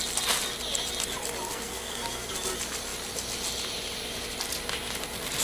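Dark compost trickling out of a plastic bottle onto a pile, a faint rustle with a few light clicks, over a steady background hiss and hum.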